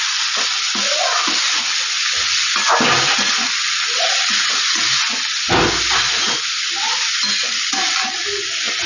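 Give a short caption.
Chopped amaranth leaves sizzling in hot oil in a metal pan while a spatula stirs and scrapes them in quick strokes.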